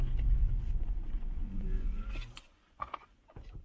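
Wind rumbling on the microphone on an open mountain slope, stopping abruptly about two and a half seconds in. Faint distant voices and a couple of sharp clicks follow.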